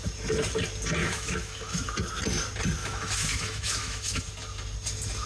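Hand tool clicking and knocking against a brake caliper as it is worked into the piston: a run of small metal clicks, one sharper knock about two seconds in, then fainter handling noise.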